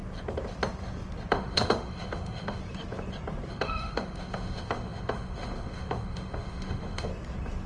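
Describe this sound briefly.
Scattered short metallic clicks and clinks of a hand screwdriver and lock hardware being worked on a door's edge plate, a few a little louder than the rest, over a steady low hum.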